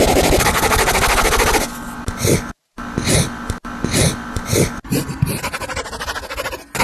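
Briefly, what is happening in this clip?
Stylus scratching on a drawing tablet.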